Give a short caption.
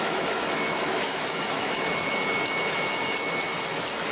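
Facial tissue making machine running: a steady, dense mechanical noise of rollers and folding gear, with a thin high whine held throughout.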